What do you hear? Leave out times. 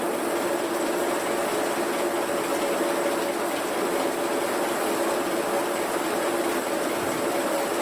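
Antique sawmill's belt-drive power unit engine running steadily at a constant pitch, with a click and three brief dips in level.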